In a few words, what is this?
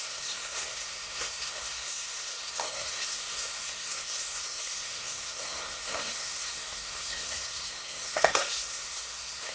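frying food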